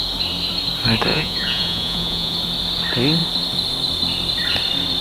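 Nighttime insect chorus: a steady, high-pitched trill of crickets or katydids that cuts off suddenly near the end.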